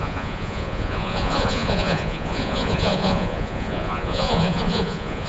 Opposed to nuclear power plant construction, Binaural recordings, Sony PCM D50 + Soundman OKM II